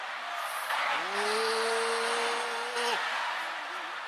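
A person's voice holding one drawn-out note for about two seconds, sliding up at the start and breaking off near the end, with short fragments of speech around it.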